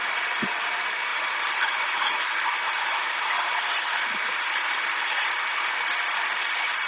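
A Shopsmith running a grinding wheel with a steady hiss, while a fine diamond honing tool is pressed against the spinning stone to dress it flat. The contact gives a gritty scraping hiss that starts about one and a half seconds in and is loudest for a couple of seconds, then goes on more lightly until near the end.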